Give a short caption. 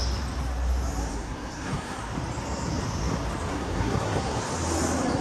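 Electric go-kart driven round an indoor track, heard from the driver's seat: a steady run of motor and tyre noise over a low rumble.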